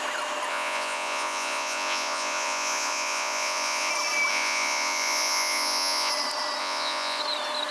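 Running noise heard inside the cabin of a 500 series Shinkansen: a steady loud hiss and hum, with high whines that slowly fall in pitch.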